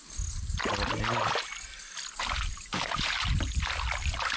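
A small redfin (European perch) on the line thrashing and splashing at the water's surface beside a kayak as it is reeled in. The splashing comes in two bouts, one about a second in and a longer one from about three seconds.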